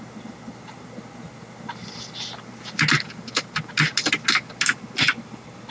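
Typing on a computer keyboard: after near silence, a quick run of about ten key clicks over two seconds starting about halfway in.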